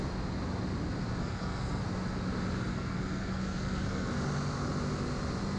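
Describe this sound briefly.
Kawasaki Z650's parallel-twin engine running under way, with wind rushing past.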